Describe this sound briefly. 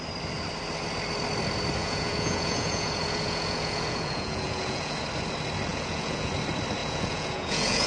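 Komatsu crawler bulldozer running.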